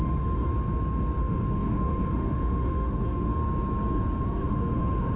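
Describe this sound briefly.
Cabin noise inside a Boeing 737 MAX 8 with its CFM LEAP-1B jet engines running: a steady, loud low rumble of engine and airflow with a constant mid-pitched whine over it, holding even throughout.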